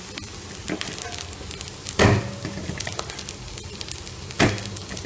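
Rice-batter appam sizzling and crackling faintly in a hot steel pan on a gas burner. Two sharp knocks stand out, about two and four seconds in, with a few smaller knocks near the end.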